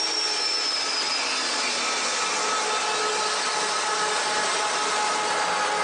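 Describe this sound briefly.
A train running close past the platform: a loud, steady rushing noise with whining tones that slowly fall in pitch.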